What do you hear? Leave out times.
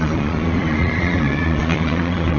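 DB S-Bahn electric multiple unit running past along the platform: a steady rumble of wheels on the rails.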